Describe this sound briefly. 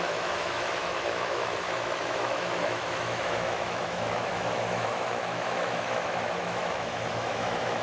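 Zeppelin NT airship's propeller engines running steadily on the ground: a continuous engine and propeller sound with a steady low hum.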